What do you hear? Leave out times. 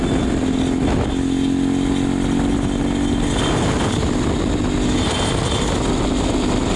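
Racing kart's single-cylinder engine running at race pace, heard from the driver's helmet camera.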